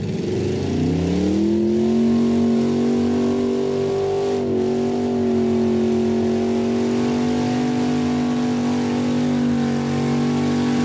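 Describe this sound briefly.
Mud bog trucks' engines running at wide-open throttle.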